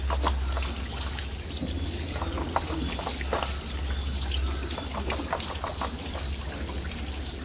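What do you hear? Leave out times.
Water pouring and trickling off a turning water wheel: a steady trickle with a constant patter of small splashes and drips.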